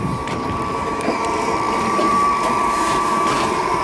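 Saltwater fishing reel's drag clicking and buzzing as a hooked fish pulls line off it, over a steady high whine.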